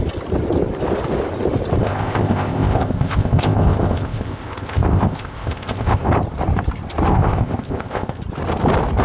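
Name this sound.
wind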